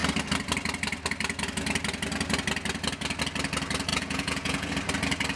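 Harley-Davidson Sportster Forty-Eight Special's 1200 cc air-cooled V-twin firing up and idling through Vance & Hines slip-on mufflers, with a loud, rapid, even exhaust pulse.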